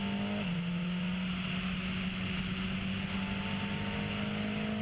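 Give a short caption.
Formula Renault single-seater's engine heard on board, pulling up through the gears with quick upshifts, each one a sharp drop in pitch.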